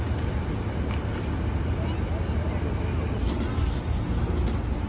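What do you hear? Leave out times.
Outdoor city night ambience: a steady low rumble, like traffic, with faint voices and a few light ticks.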